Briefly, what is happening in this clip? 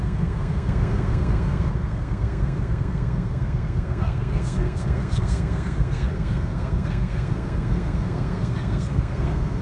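Steady low rumble of tyre, wind and engine noise heard inside a car cruising at motorway speed.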